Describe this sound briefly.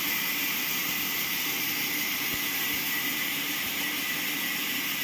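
Horizontal carriage band sawmill running and sawing lengthwise through a squared log. A steady machine hum with a steady high whine, unbroken throughout.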